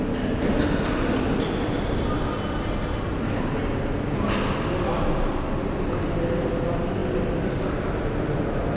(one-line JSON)
{"title": "Bahnhof, Koblenz, Deutschland - station hall ambience", "date": "2022-05-09 13:35:00", "description": "Koblenz main station, Monday afternoon, hall ambience\n(Sony PCM D50, Primo EM172)", "latitude": "50.35", "longitude": "7.59", "altitude": "77", "timezone": "Europe/Berlin"}